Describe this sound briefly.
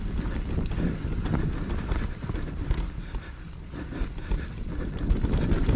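Mountain bike rolling fast down a dirt trail: a steady rumble of tyres over the ground and wind buffeting the camera's microphone, with scattered sharp clicks and rattles from the bike throughout.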